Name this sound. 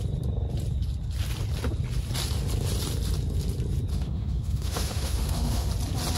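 leaf rustling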